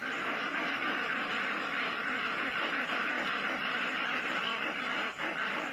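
Steady, even rainforest background noise with no distinct calls or strikes standing out.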